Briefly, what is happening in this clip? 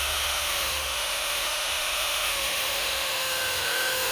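Angle grinder fitted with a Manpa cutting attachment, running steadily and cutting into cedar.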